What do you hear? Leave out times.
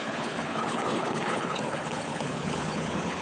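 Road vehicles driving past close over a railroad grade crossing.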